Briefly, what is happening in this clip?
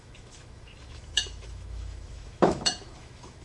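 Kitchen utensil clinking against cookware: a sharp ringing clink.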